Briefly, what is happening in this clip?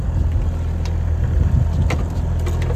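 Boat engine running steadily, a low hum, with a few light clicks and knocks on top.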